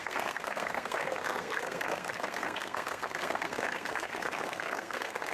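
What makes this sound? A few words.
applause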